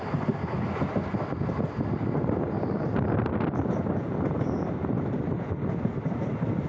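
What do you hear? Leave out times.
Passenger train running at speed, heard from inside the coach.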